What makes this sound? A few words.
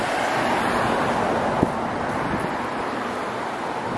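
vehicle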